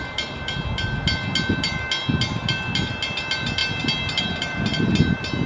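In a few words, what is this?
crossing bell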